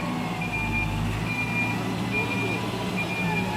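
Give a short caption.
Hidromek 102B backhoe loader's diesel engine working, its pitch stepping up and down with the throttle.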